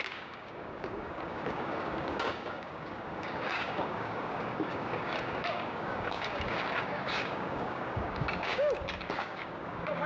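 Inline skate wheels rolling on an outdoor sport-court rink surface, with sharp clacks of hockey sticks hitting the puck and the boards every second or so, the loudest about two seconds in.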